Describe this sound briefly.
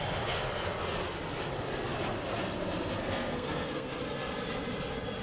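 Jet airliner passing close under power: a heavy engine rumble throughout.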